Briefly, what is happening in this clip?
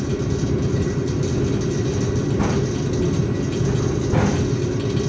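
Steady interior rumble of an ER9M electric multiple unit's passenger car.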